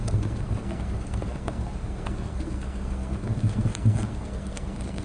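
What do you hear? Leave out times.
Hamster gnawing and nibbling a cucumber slice right at a small microphone: quick, irregular crunchy clicks and soft thumps.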